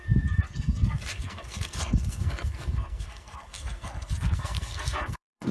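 Irish wolfhounds galloping over grass: a run of irregular low thuds, cut off suddenly near the end.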